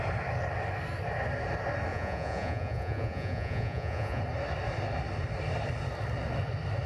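Jet engine of a jet-powered school bus running at high power, a long flame from its tail pipe: a steady deep rumble with a hiss on top.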